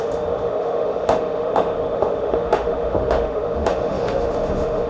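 Sharp, irregular clicks and taps, about seven in two and a half seconds, as fingers press and wiggle components and wires in a plastic solderless breadboard, over a faint steady hum. The circuit is silent: a jumper pulled loose while probing left the speaker disconnected.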